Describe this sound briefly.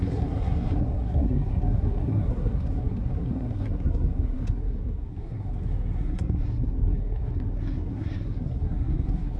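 Fishing boat's engine running steadily, with short knocks and clatter from crab traps being handled on deck.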